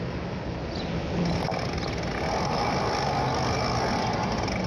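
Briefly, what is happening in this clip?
Bicycle being ridden.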